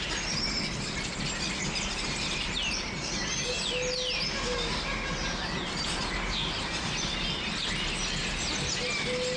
Parque de Castelar, Badajoz, Spain - Garden Birds - Garden Birds
Birds, ducks, traffic and people. Recorded with a set of primo 172 omni capsules in AB stereo configuration into a SD mixpre6.